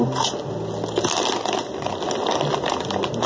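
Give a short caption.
Plastic Cheetos Popcorn snack bag crinkling as it is handled and moved, a rapid irregular crackle.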